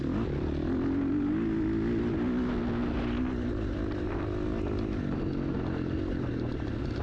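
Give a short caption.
Off-road dirt bike engine running hard on a trail, heard from the rider's own bike, with heavy rumble over the microphone.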